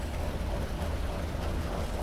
southern pier, Gdynia - onyx departure
departure of ship onyx to Hel. (sony d50)
Gdynia, Poland, 3 May 2017